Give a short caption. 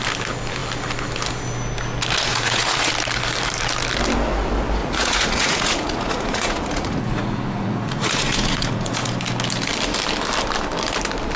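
Paper or plastic packaging being handled and crinkling in about five separate bursts, over a low steady hum.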